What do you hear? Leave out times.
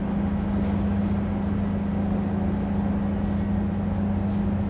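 Steady low hum of an idling engine under short hisses of aerosol spray paint.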